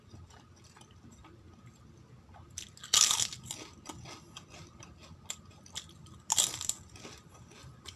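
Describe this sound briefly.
Close-miked eating with the hands.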